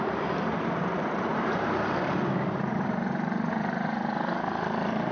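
Motor vehicle engine running steadily with traffic noise from the road, swelling briefly about two seconds in.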